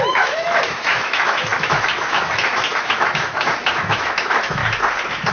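Audience applauding, with a short cheer in the first second; the clapping thins out near the end.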